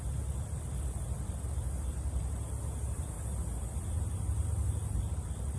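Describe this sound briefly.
Outdoor background ambience.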